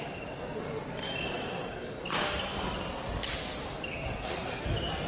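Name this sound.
badminton rally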